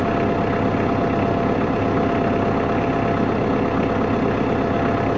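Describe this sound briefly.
Kubota L3940 tractor's diesel engine running at a steady speed, with a steady tone held over the engine noise.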